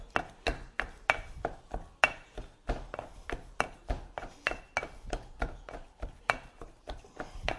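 Wooden pestle pounding in a white stone mortar, mashing boiled potato together with shredded salt cod, in steady knocks about three a second.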